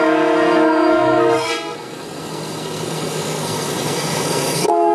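A vehicle air horn sounds a chord of several tones, held for nearly two seconds, as a line of vintage buses drives past. Engine and road noise follow, and the horn sounds again near the end.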